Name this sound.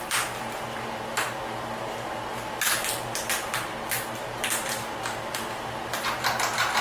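rat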